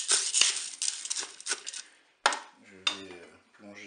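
A wooden spatula stirring dry uncooked coquillettes with chicken pieces and mushrooms in a Cookeo multicooker's bowl: rattling and scraping for about two seconds, then it stops. A sharp click follows about halfway through.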